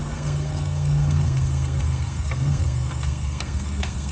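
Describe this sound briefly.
Corned beef and roast beef hash sizzling in a frying pan on a portable gas stove, with scattered small clicks.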